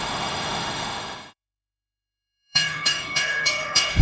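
Steady running noise of a model train that fades out about a third of the way in. After a second of silence, a bell strikes rapidly, about four ringing strikes a second, in the manner of a railroad crossing bell.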